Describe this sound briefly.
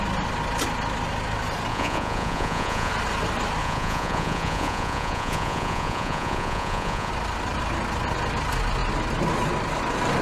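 Step van's engine running as the van is driven slowly and pulled in to park, heard from inside its boxy cab as a steady rumble.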